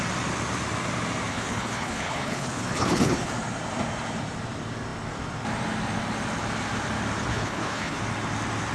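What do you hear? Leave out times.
Diesel engines of John Deere four-wheel-drive articulated tractors running steadily while pulling a stuck, loaded dump truck through a soft field.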